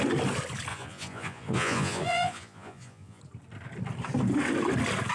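Water being bailed out of the bottom of a wooden boat with a plastic container: a few bursts of scooping and splashing as water is scooped up and tipped overboard, with a sharp knock of the container against the hull about one and a half seconds in.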